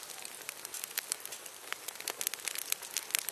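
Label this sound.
campfire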